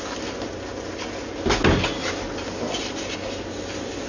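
A short, sharp double knock a little under two seconds in, against faint room tone.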